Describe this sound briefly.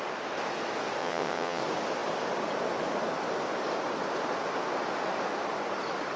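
Ocean surf breaking and washing steadily onto a sandy beach.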